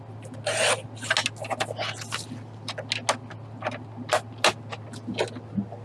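Paper trimmer cutting cardstock: a short scraping rasp of the blade carriage sliding along the rail, then a softer scrape. Scattered sharp clicks and taps follow as the trimmer and paper are handled.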